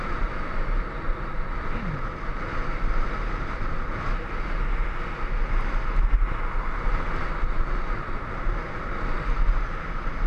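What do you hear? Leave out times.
Steady wind rush over the microphone of a bike-mounted camera, with a low rumble from the tyres rolling on a concrete road.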